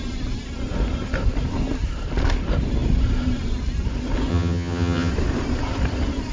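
Mountain bike riding down a dirt singletrack, heard from a GoPro on the rider: tyres rolling over dirt and leaves, with a low wind rumble on the microphone. The bike rattles over bumps, with a sharp clunk about two seconds in.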